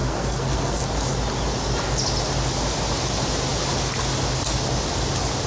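Highland cow browsing leaves from an overhanging branch: a few scattered rustles and small snaps of twigs and leaves over a steady low hum.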